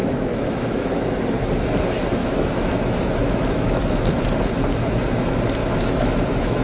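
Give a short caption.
Steady engine and tyre noise heard inside a moving car's cabin, with a low hum and a few brief knocks.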